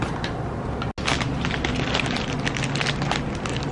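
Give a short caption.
Crackling rustle of paper and plastic cookie wrapping being handled, with a run of light clicks and crinkles, over a steady low room hum.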